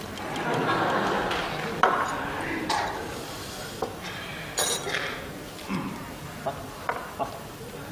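Audience laughter swells about half a second in and fades, followed by a scatter of short clinks of chopsticks and a spoon against porcelain bowls.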